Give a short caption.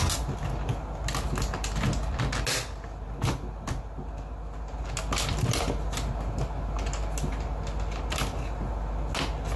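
Plastic housings of Allen-Bradley Compact I/O modules clicking and knocking as they are handled, aligned and latched onto the controller. The clicks come at irregular moments, a few of them sharper, over a steady low hum.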